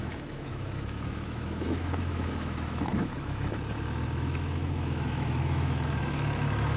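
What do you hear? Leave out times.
Toyota Land Cruiser SUV engine running low and steady as the vehicle crawls over a rocky trail, slowly getting a little louder.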